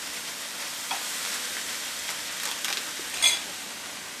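Stir-fry of vegetables, beef and noodles sizzling steadily in a hot non-stick wok, with a few clicks and knocks as the food is stirred with tongs; the sharpest click comes about three and a half seconds in.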